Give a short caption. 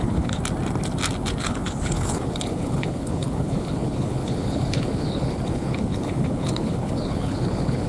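Cats eating from plastic dishes, chewing and crunching dry kibble, with scattered sharp clicks of teeth on the pellets.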